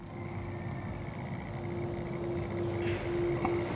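A steady engine-like drone, one held tone over a low rumble, slowly growing louder.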